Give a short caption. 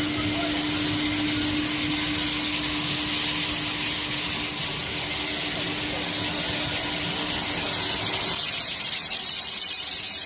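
Plastic film recycling and pelletizing line running: compactor-agglomerator and extruder machinery make a steady mechanical hum with a held mid-low tone and a high hiss.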